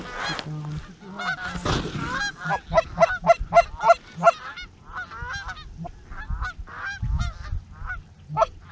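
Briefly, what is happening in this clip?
Canada goose honks and clucks, many short calls in quick succession, coming in several loud bursts with sparser calling between.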